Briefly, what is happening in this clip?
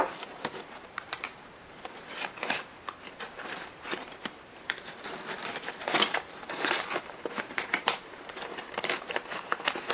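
Folded paper modules of an origami Bascetta star rustling and crinkling as they are slotted into one another and pressed into place by hand.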